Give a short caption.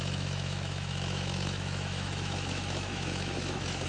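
John Deere four-wheel-drive tractor's diesel engine running steadily under load, close by, while it pulls a loaded trailer.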